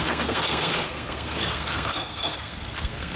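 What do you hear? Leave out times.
Folding wire dog crate being unfolded by hand: its wire panels rattle and clank irregularly as they are swung up and set in place.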